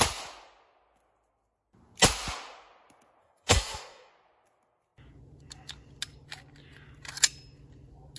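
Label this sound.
blank pistol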